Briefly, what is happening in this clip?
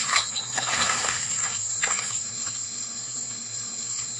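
Hands and feet splashing and sloshing in shallow muddy stream water in irregular bursts, from groping along the bottom for fish. Underneath is a steady high-pitched insect drone and short rapid chirping trills.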